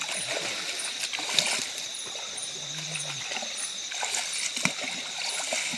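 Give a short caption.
Water splashing and trickling in a river at night, under a steady high-pitched insect buzz with faint regular chirps.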